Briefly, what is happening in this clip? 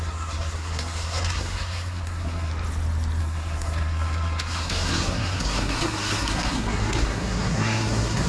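A hooked fish splashing at the water's surface as it is reeled in toward the landing net, over a steady low engine-like hum.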